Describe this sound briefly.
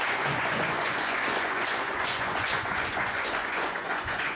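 Audience applauding.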